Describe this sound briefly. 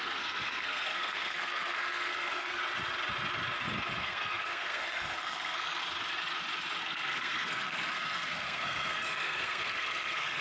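Massey Ferguson 385 tractor's four-cylinder diesel engine idling steadily.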